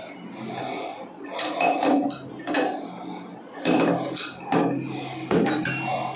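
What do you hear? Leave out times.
Adjustable spanner clinking and scraping on the chrome-plated fittings of a wall mixer as its nuts are tightened: irregular metal clicks and knocks.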